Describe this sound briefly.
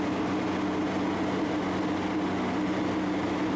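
Yanmar YH850 crawler rice combine harvester's diesel engine running loud and steady, holding one even speed throughout.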